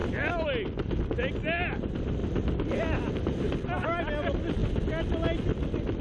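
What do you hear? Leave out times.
Wind buffeting the action camera's microphone during a tandem parachute descent under an open canopy, a heavy, steady rumble.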